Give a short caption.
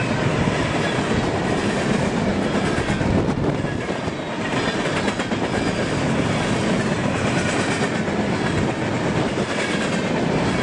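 Freight train cars rolling steadily past, the wheels clicking rhythmically over the rails.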